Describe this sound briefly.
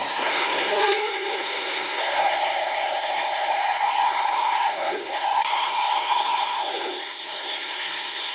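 A run of sharp knocks.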